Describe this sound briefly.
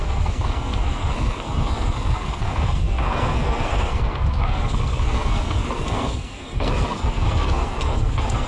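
Wind buffeting the camera microphone as a mountain bike rolls fast down a dirt forest singletrack, with tyre noise and frequent rattles and knocks from the bike over bumps.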